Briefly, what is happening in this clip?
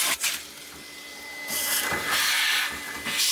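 Shop vacuum running with its hose nozzle worked over a broken dashboard, sucking up loose debris.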